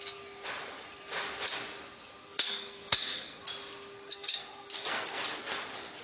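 A steel rebar rod striking and working against a rusty steel scaffolding coupler clamped on a tube, giving irregular sharp metal clanks with some scraping. Two loud strikes come about two and a half and three seconds in, then a quicker run of knocks near the end.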